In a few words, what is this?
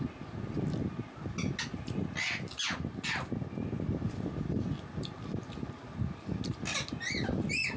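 bird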